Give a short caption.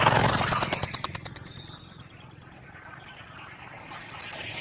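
Baby macaque crying in harsh, noisy calls.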